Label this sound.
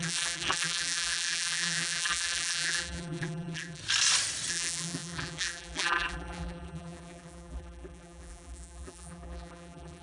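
clay flakes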